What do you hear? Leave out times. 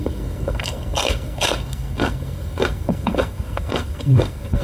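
Close-miked eating of rice and smoked tuna curry by hand: wet chewing and lip smacking, with scattered sharp clicks and a few louder snaps as fingers work the rice and sauce against the metal plate.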